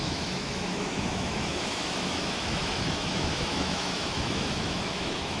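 Rough, storm-whipped sea: a steady rush of waves breaking and white water churning along a cruise ship's hull, with strong wind buffeting the microphone.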